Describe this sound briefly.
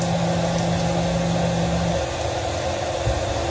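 Stepper motors of a CNC-converted hobby mill driving the table during an automatic probing cycle.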